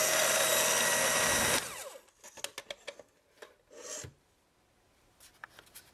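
Electric mixer motor running steadily while beating cake batter, switched off about one and a half seconds in. A few light clicks and a short rustle follow.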